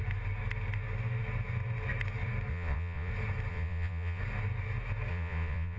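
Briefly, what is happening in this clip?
A motor vehicle's engine running steadily at an even pitch, with a low drone, close to the microphone.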